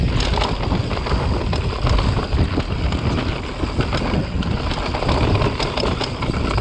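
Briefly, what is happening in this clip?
Mountain bike descending a rough dirt trail at speed: constant tyre rumble and rattle of the bike over the ground, with wind buffeting the camera's microphone.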